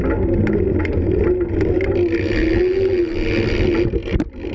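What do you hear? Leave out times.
Skateboard wheels rolling on smooth concrete: a steady rumble with a humming tone that wavers up and down with speed.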